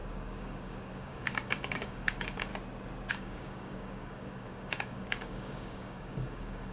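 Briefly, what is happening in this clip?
Typing on a computer keyboard in several quick bursts of keystrokes, with a few single clicks in between.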